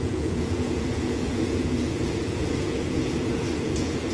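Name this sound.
train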